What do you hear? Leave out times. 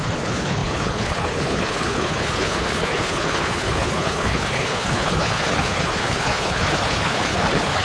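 Water pouring over a low dam in a steady rushing roar.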